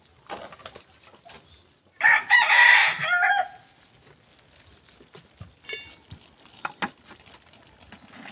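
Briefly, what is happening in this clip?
Roosters crowing.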